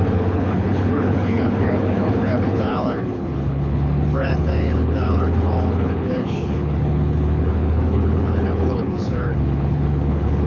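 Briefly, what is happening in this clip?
Heavy dump truck's diesel engine heard inside the cab while driving.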